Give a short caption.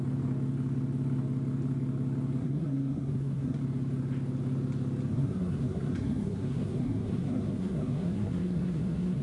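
Straight-piped Porsche Cayman S flat-six, its exhaust cut off from the collector back, running steadily and loud.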